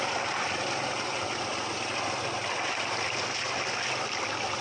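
Feet sloshing and splashing through shallow muddy water, with a few sharper splashes, over a steady low hum.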